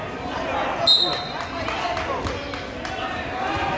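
A short, high referee's whistle blast about a second in, over the constant chatter and shouts of a crowd in a gymnasium, with a few scattered thuds.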